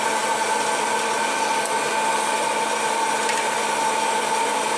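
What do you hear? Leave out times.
Orville Redenbacher hot-air popcorn popper running: its fan motor blows a steady whir with a constant hum-like tone.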